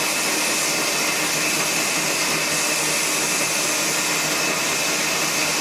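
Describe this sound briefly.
Homemade metal-cutting bandsaw running its blade through a metal bar under a stream of coolant: a loud, steady hiss with a whine.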